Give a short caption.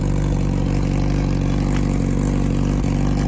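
Yamaha R6 inline-four engine idling steadily through its cut-down stock exhaust.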